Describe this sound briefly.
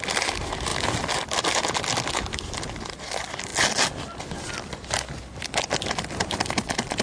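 Henna powder packet crinkling and crackling as it is crumpled, squeezed and shaken empty into a bowl.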